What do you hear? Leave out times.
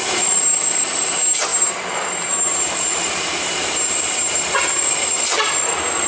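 Heavy diesel tanker truck going down a steep mountain road: the engine rumbles steadily.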